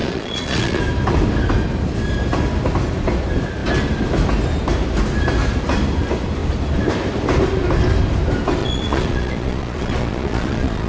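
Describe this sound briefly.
Freight cars rolling steadily past: a continuous low rumble of boxcars and lumber-loaded centerbeam flatcars, with rapid clicking from the wheels and short, high wheel squeals again and again.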